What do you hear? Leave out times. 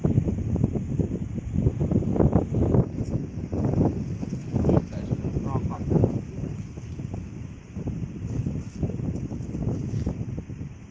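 Wind buffeting the microphone outdoors.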